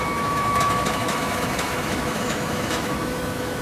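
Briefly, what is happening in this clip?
Fully automatic horizontal hydraulic baler running, a steady machine hum with held tones.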